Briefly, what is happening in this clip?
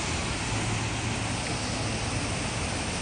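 Whitewater rapids below a waterfall rushing steadily: a constant wash of water noise with a low rumble underneath.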